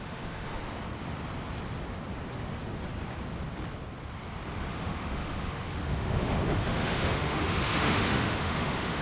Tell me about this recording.
Journée. île grande. vent très fort et mer entendu à l'abri d'un rocher . Day. île grande. heavy wind and waves heard behind a rock. April 2019. /Zoom h5 internal xy mic